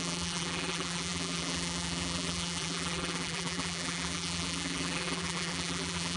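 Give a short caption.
1948 Clinton 702-ABR6 single-cylinder engine, not run for about 20 years, coming to life after a rope pull.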